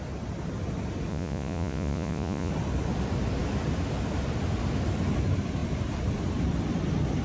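Mountain stream and waterfall rushing across a road in a steady torrent of white water, growing gradually louder.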